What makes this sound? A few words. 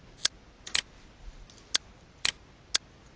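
ticking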